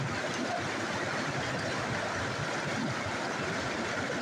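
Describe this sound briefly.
Small rocky stream rushing and splashing steadily over boulders.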